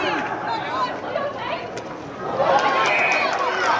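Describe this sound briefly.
Players and onlookers calling and shouting across a junior Australian rules football ground.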